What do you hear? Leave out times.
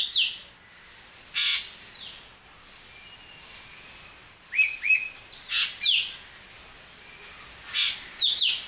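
Birds calling outdoors: short chirps in quick runs of two or three, repeated throughout, with harsher rasping calls between them.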